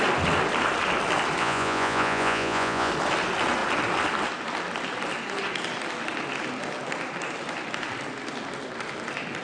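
Applause from a crowd of many people clapping, loud at first and tapering off about halfway through.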